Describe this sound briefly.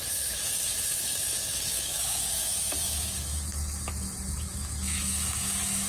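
Whole chicken sizzling as it fries between two hot flat stones over a wood fire.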